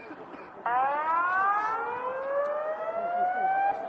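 Outdoor tsunami warning siren from the town's public loudspeakers, sounding over the bay as a tsunami warning is in force. It starts abruptly about a second in and rises slowly in pitch.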